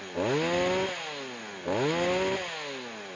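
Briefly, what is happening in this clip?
Stihl MS 210 C two-stroke chainsaw running well on test.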